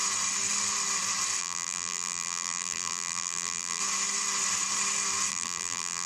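Electric blender running at a steady speed with a constant whine, grinding yogurt, green chillies and fried onions into a thick paste.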